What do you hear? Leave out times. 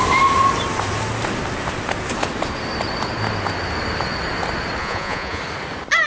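Steady street traffic noise.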